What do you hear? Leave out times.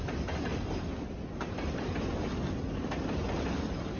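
Train running along the track, a steady rumble with clicks of the wheels over rail joints.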